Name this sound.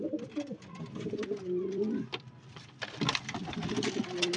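pigeon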